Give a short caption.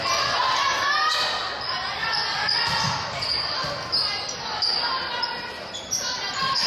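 Volleyball rally on an indoor hardwood court: the ball is struck by hand and thuds off arms and the floor several times, with brief sneaker squeaks on the court. Players call out and spectators talk, echoing in the large gym.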